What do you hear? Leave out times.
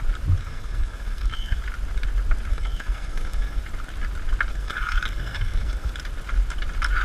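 Hooves of a group of Icelandic horses moving over sand, a dense, uneven run of small clicks and knocks, over a steady low rumble of wind on the rider's microphone.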